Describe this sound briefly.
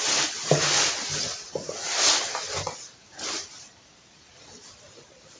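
Scissors trimming seam allowances.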